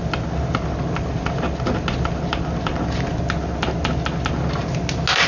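Pen writing on paper: a run of faint scratches and light ticks, with one louder knock near the end.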